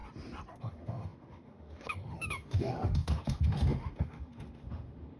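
Rottweiler vocalizing: a quick run of high, squeaky whines about one and a half seconds in, then a loud, low grumbling stretch lasting about a second and a half.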